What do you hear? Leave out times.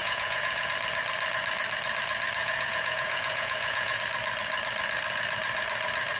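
A homemade steam turbine running, a CD wheel driven by a steam jet from a candle-heated soda-can boiler. It makes a fast, even ticking rattle over a steady whine.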